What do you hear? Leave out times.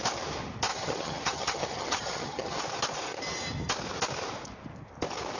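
Semi-automatic pistol fired rapidly, mostly as quick pairs of shots with short pauses between strings, each shot echoing.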